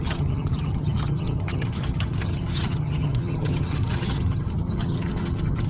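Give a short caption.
Tortoises shifting and scuffling on gravel: scattered light clicks and scrapes over a low rumble.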